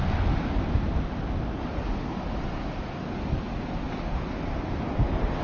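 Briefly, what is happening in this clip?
Ocean surf washing onto the beach, with wind buffeting the microphone.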